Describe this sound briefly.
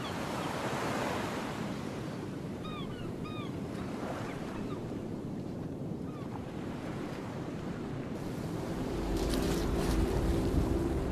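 Wind over choppy open water, small waves lapping, with wind rumbling on the microphone.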